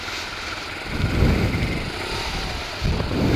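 Motorcycle engine running as the bike rolls slowly, with wind rumbling on the microphone and swelling twice.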